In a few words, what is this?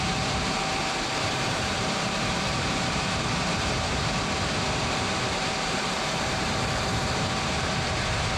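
band saw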